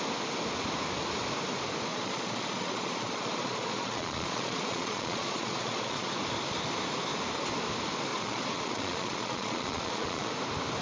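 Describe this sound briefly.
Steady rushing of flowing water, unchanging throughout.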